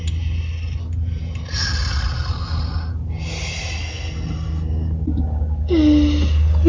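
A person breathing slowly and heavily, two long breaths like a sleeper's, over a steady low hum; near the end a short hummed voice sound.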